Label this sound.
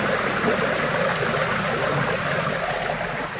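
flowing water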